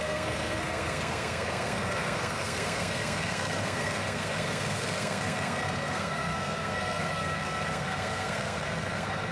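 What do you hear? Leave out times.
Large tractor engine running steadily under load while driving an FAE CH-45 strip-tillage implement that churns through the soil. Its pitch wavers a little, with a thin, steady high whine running through it.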